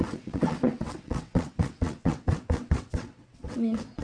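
Old brush scrubbed briskly back and forth over punch-needle wool pile embroidery, about five scratchy strokes a second, combing the loose fluff out of the plush loops.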